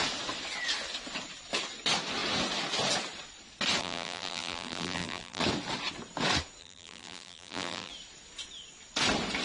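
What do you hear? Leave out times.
Large leaves and undergrowth rustling and crackling as someone pushes through dense vegetation, with frequent sharp snaps of stems and stalks.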